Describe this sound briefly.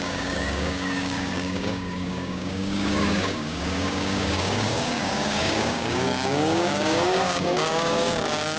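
Several four-cylinder demolition derby cars revving hard, their engines rising and falling in pitch over one another. Tyres spin and squeal, and a few sudden impacts come as the cars ram each other.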